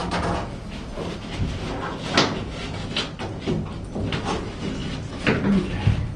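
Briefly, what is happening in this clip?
Sheetrock panel knocking and scraping against wooden ceiling framing as it is pushed up into place overhead: a series of irregular bumps.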